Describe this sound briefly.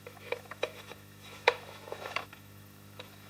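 Metal chassis of a Sony TC-357A reel-to-reel tape recorder being handled and fitted into its wooden case: a run of light clicks and knocks.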